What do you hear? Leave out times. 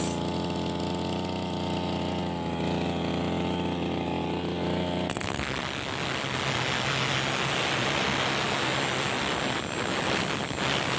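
Brush cutter engine running, spinning a grinding disc fitted at its head while a steel cutting blade is held against it and sharpened.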